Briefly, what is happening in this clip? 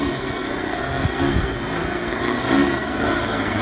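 Engine and propeller of a 2.7 m Pilot RC 330 SV aerobatic model plane in flight, pitch rising and falling with the throttle through the manoeuvres.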